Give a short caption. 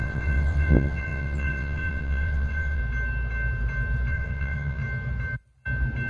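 Railroad crossing bell ringing steadily over a low rumble.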